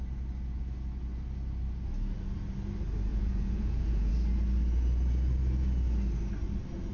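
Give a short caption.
A MAZ-103 city bus heard from inside the cabin: the diesel engine runs at a low steady drone.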